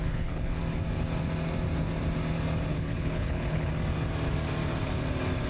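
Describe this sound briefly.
Motorcycle on the move with heavy wind noise over the microphone at speed.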